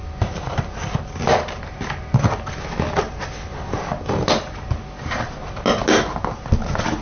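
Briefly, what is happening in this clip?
A cardboard shipping box being cut and pulled open: a few sharp snaps and clicks.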